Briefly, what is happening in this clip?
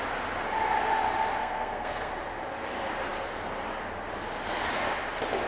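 Ice hockey play heard close to the ice: a steady rush of skate blades carving and scraping the ice.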